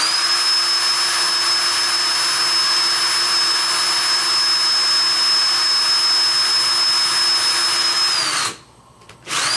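Electric drill with a twist bit boring through the plastic centre of a 3.5-inch floppy disk: the motor whine rises as it spins up, holds steady, winds down and stops about eight and a half seconds in, then starts again a second later.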